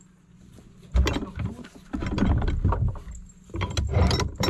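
A door being closed up: repeated loud scraping, bumping and knocking in several bouts, starting about a second in.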